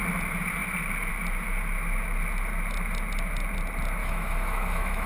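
Twin Yanmar diesel engines of a Stirling 34 raceboat running steadily at speed, mixed with the rush of wake water and wind on board.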